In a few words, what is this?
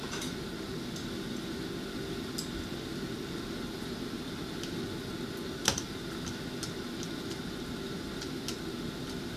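ladle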